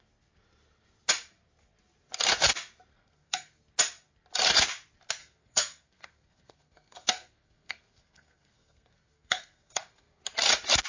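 Function check of a freshly reassembled IO XB bullpup shotgun's AK-style action: about a dozen sharp metallic clacks and clicks spread irregularly over several seconds as the action is cycled and the trigger snapped, a few of them longer clacks.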